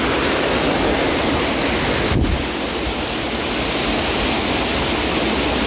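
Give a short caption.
Steady rush of creek water spilling over rocks and falls.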